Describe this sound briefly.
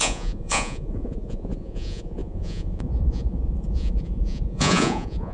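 Gas burner being lit.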